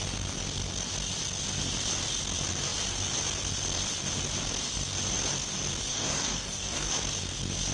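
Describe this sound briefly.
Flow-through ultrasonic cleaning tank running: water pours from a hose into a stainless-steel tray under ultrasonic drive, giving a constant hiss with a high whine on top and a low hum underneath, unchanging throughout.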